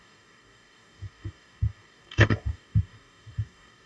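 Computer mouse clicks and soft taps on a desk: a scatter of short, low, irregular taps with one sharper click about two and a half seconds in.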